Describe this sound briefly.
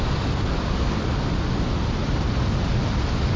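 Steady rush of sea surf and wind, with a heavy low rumble of wind on the microphone and no distinct events.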